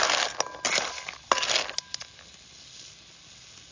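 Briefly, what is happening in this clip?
A knife chopping on a hard surface in a run of loud knocks.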